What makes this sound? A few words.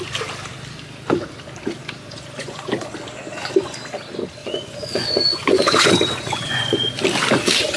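water splashing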